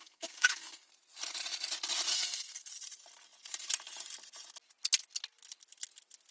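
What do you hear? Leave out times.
Hands adjusting a tap shoe pinhole camera: irregular rustling, crinkling and tearing with scattered sharp clicks and knocks.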